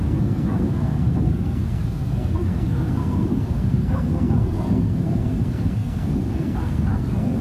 Chiquinquirá, Boyacá, Colombia - Medium environment
Rural land located in the department of Cundinamarca in cold climate, sucre occidental village, national road Chiquinquirá Bogotá.
Road and airway with heavy traffic due to its proximity to the capital of Colombia. Bordering territory between Boyacá and Cundinamarca, 1 kilometer from the national road, surrounded by cattle farms with domestic animals such as dogs, which are the guardians in rural areas.